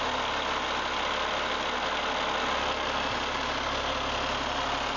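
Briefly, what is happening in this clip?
2016 Peterbilt 389's six-cylinder diesel engine idling steadily under the open hood.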